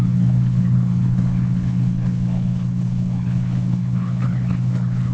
Rte de Roubaix, Lecelles, France - Lecelles - église
Lecelles (Nord)
église - Glas automatisé - Cloche grave
Hauts-de-France, France métropolitaine, France